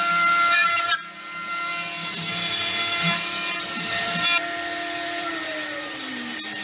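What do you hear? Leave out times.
CNC milling machine running, its spindle and end mill cutting into a wooden block to shape a turbine blade, with several steady whining tones over rough cutting noise.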